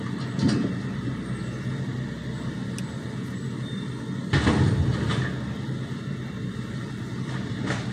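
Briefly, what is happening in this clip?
A railroad tie-unloading machine running steadily, with a few heavy clunks as used ties are handled.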